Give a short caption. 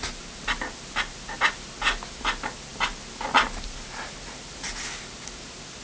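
Pen writing on a cardboard gift box: a long run of short strokes of the nib on the card, one after another.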